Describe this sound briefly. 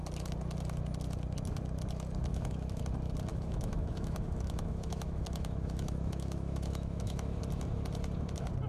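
Hoofbeats of several horses trotting fast on asphalt, pulling light two-wheeled racing carts, over a steady low engine rumble from the motor vehicle running alongside.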